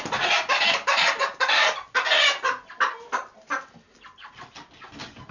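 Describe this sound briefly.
Young chickens (pullets and cockerels) clucking and squawking as they are caught by hand and put into a plastic pet carrier, with knocks and rustling throughout.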